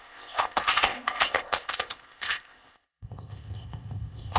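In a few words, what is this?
tyre crushing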